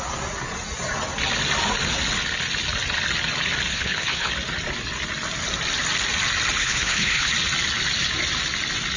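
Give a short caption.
Beef steaks sizzling as they fry in a deep pan of bubbling melted butter.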